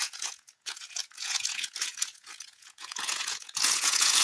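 Foil-lined plastic wrapper crinkling and rustling as hands pull it open, in irregular bursts, loudest near the end.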